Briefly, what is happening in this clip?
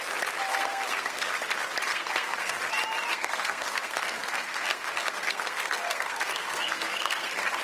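Audience applauding steadily throughout, dense continuous clapping.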